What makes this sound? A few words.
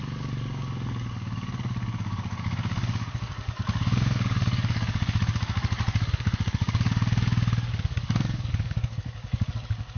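motorcycle engine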